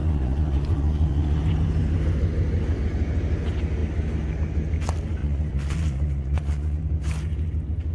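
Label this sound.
rumble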